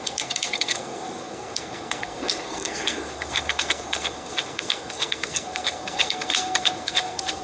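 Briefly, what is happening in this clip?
Metal clinks and knocks as a motorcycle starter motor and its parts are handled against a metal parts tray.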